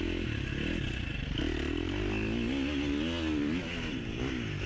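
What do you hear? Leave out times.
Husqvarna FC350 dirt bike's single-cylinder four-stroke engine revving up and down at low trail speed.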